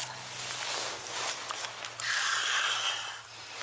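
Handling noise as a hooked trout is brought up to an ice-fishing hole: rustling and scraping, with a louder hissing rush in the second half.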